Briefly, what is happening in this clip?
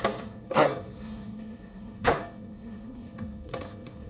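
A French door shutter panel being pushed shut and tugged open against its adjusted roller catch: five sharp clacks, irregularly spaced.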